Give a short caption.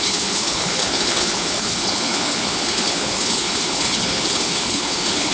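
Everlast RedSabre 301 pulsed laser cleaner ablating the surface of a steel plate.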